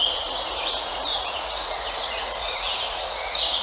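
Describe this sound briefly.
Several songbirds singing at once, a dense chorus of overlapping chirps and trills over a faint steady background hum.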